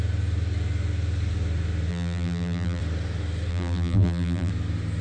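Steady low hum throughout, with one sharp knock about four seconds in as the well pump motor's armature is set down on a metal workbench.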